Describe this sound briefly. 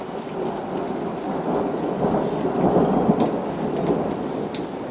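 Steady rain falling.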